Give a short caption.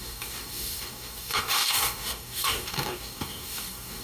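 Slotted spatula scraping and clacking against a baking sheet as baked dog treats are turned over one at a time.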